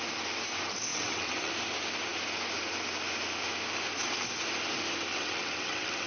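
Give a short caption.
Diesel engine of a trailer-mounted concrete pump running steadily.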